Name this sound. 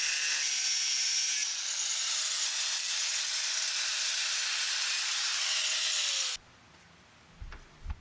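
grinder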